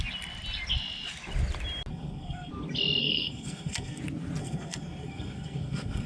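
Birds calling outdoors in short whistled phrases, over a low rumble of wind or handling noise. Two sharp clicks about a second apart, the loudest sounds, come near the middle.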